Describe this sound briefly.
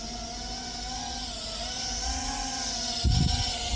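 Small brushless quadcopter motors and propellers whining, the pitch wavering up and down as the throttle is worked.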